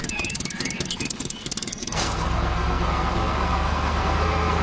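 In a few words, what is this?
vehicle engine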